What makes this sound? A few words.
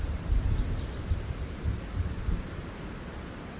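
bird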